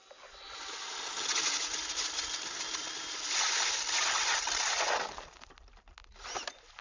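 Cordless drill driving an ice auger through thin pond ice, a grinding, crunching bore that builds from about half a second in and stops suddenly about five seconds in.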